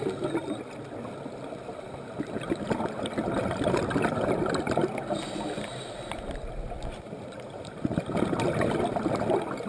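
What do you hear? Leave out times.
Scuba diver breathing through a regulator underwater.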